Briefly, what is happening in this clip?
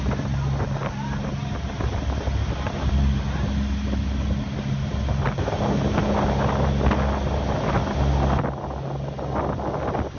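High-speed passenger ferry's engines running at cruising speed, a steady low drone over the rushing noise of the wake and wind.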